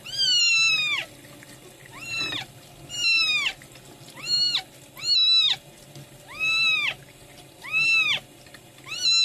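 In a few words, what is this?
kitten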